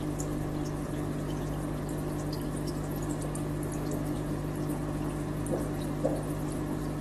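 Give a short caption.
Aquarium water trickling and dripping over a steady low hum, with a few faint clicks.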